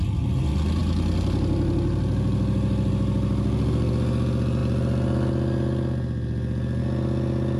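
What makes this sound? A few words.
truck engine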